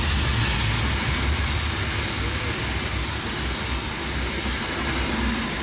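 An express passenger train hauled by a CC 206 diesel-electric locomotive passes at speed on the next track, heard through a train window. The locomotive's engine rumble and the rush of the train come in suddenly, then the coaches roll by in a steady loud rush with a deep rumble underneath.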